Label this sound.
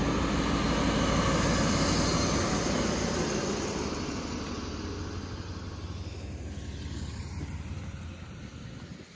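diesel locomotive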